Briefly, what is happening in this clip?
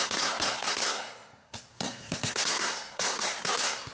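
Consumer fireworks going off.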